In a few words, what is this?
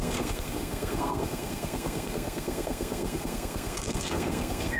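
book pages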